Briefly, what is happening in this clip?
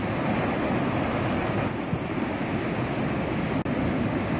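Ocean surf washing onto a shore in a continuous, even rush of waves.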